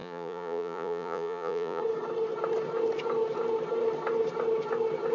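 TWINBIRD PY-E631W bread maker's kneading motor running, a steady hum with faint scattered ticks as the paddle works the dough in the pan.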